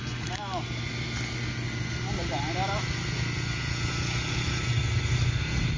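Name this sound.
chainsaw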